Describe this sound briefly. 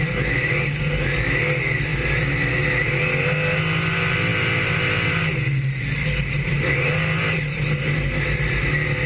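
Brisca F1 stock car's V8 engine heard on board, at racing speed, its pitch rising and falling again and again as it accelerates and backs off around the oval.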